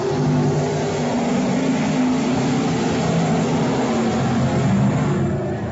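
Dirt-track modified race cars racing past at full throttle, a loud mix of several engines revving, easing off somewhat about five seconds in as they move away.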